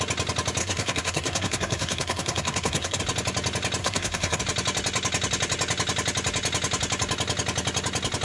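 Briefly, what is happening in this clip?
Engine of a motorized outrigger boat (bangka) running steadily under way, a fast, even stream of exhaust pops; rather noisy.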